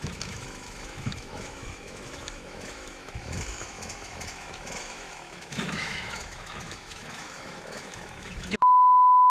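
Husqvarna WR 125 two-stroke dirt bike engine running low under knocks and scuffs as the bike is worked among fallen logs. About a second before the end, all other sound is cut out for a loud, steady one-second censor bleep.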